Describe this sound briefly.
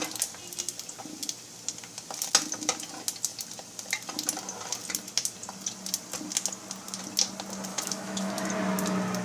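Macaroni deep-frying in hot oil, sizzling with a high hiss that fades as the pieces are lifted out, while a metal ladle clinks and scrapes against the pan and a wire-mesh strainer.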